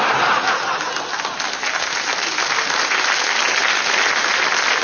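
Theatre audience applauding, starting suddenly and going on steadily, a dense patter of many clapping hands.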